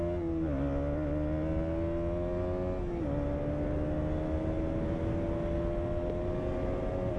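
KTM Duke 200's single-cylinder four-stroke engine accelerating hard, its pitch climbing in each gear. Two upshifts, about half a second in and about three seconds in, each drop the pitch, and in the last gear, fourth, the note rises slowly and steadily toward 100 km/h.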